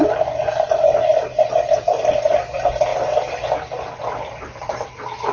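Liquid pouring in a thin stream from one glass beaker into another, a steady trickle and splash that weakens about halfway through.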